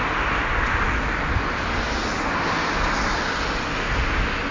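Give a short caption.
Jet engines of a Boeing 777-300ER rolling out on the runway just after landing.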